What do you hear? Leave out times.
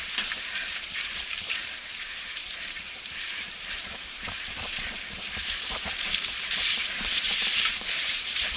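Bicycle tyres rolling over a wet, muddy dirt trail, a steady hiss of wet ground and spray, broken by scattered knocks as the bike goes over bumps.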